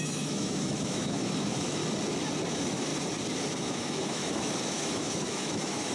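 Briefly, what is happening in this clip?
Classic two-axle electric tram running on its rails: a steady rumble of wheels and running gear with a continuous high wheel squeal.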